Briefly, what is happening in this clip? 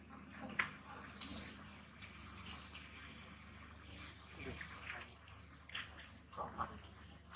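Small birds chirping.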